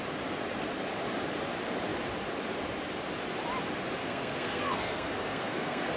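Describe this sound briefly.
Steady rush of surf breaking and washing up along a sandy beach.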